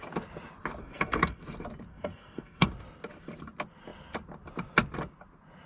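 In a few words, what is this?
ratchet wrench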